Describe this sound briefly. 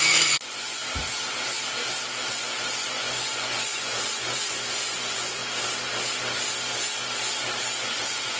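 Handheld angle grinder grinding a rusty steel transmission-adapter face flat, a continuous grinding noise whose pitch rises and sags as the load changes.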